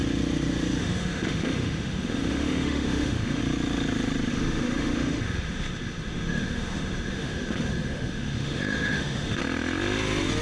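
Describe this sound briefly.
Dirt bikes riding in a group: the nearest motorcycle engine rising and falling in pitch as the throttle is worked.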